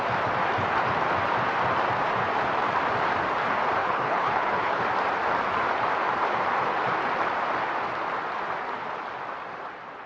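Audience applauding, a dense steady clapping that slowly fades near the end.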